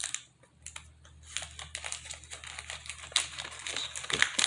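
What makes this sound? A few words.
candy wrapper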